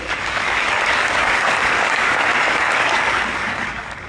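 Theatre audience applauding, building up after the first moment and fading away toward the end.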